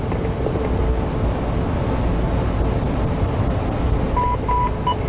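Fire truck's engine and road noise inside the cab while driving: a steady low rumble. Three short beeps sound about four seconds in.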